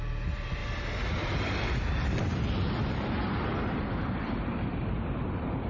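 Deep rumble of an atomic bomb explosion, swelling about one and a half seconds in and then running on as a steady rush of noise.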